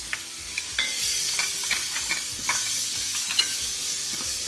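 Minced garlic sizzling in hot oil in a stainless steel wok while a spatula stirs it, clicking and scraping against the metal pan many times.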